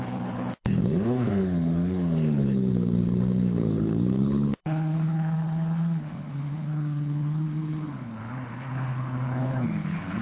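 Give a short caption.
Ford Focus RS WRC rally car engine revving hard, its revs rising and falling again and again as it is driven round the stage. The sound cuts out for an instant several times where short clips are joined.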